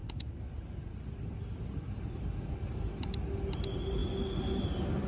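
Train running along the tracks, a low rumble that grows steadily louder as the locomotive approaches. A few sharp clicks come in pairs near the start and again about three seconds in.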